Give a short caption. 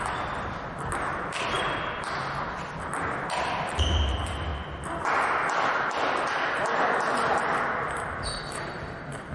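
Table tennis ball clicking back and forth off rubber paddles and the table through several rallies.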